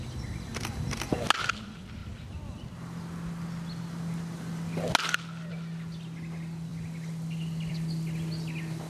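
Baseball bat cracking against a pitched ball in batting practice, two hits about four seconds apart, the first about a second in. A steady low hum sets in between them, and birds chirp faintly near the end.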